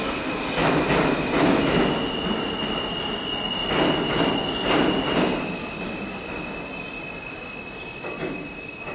005-NYC subway platform, subway arriving
New-York, Train, Subway, Foley, Field-Recording, Metro, Arrive